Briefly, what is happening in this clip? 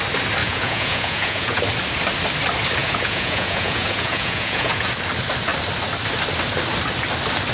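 Heavy rain pouring down in a severe storm, a dense, steady hiss of rain striking the ground, roof and parked cars.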